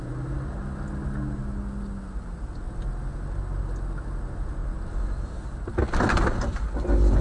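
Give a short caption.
Car engine and road noise heard inside a moving car.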